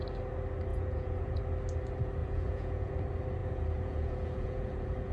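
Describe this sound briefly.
Lasko CT32791 ceramic tower space heater running: a steady, low fan whir with a constant hum.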